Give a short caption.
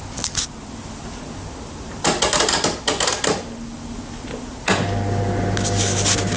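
Miele EuroStar SC dishwasher being started: a few clicks.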